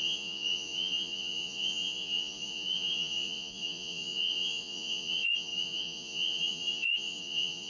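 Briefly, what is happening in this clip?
Chorus of several frog species.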